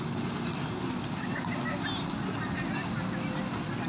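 Open-air training ground with distant voices over a steady low rumble, and a few sharp taps of footballs being kicked by players dribbling. The loudest tap comes a little under one and a half seconds in.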